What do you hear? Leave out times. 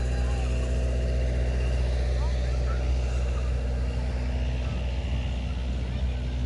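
Outdoor ambience dominated by a steady low rumble.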